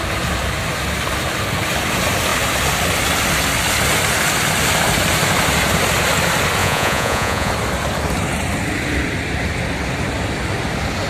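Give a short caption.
Vehicles driving through a flooded street.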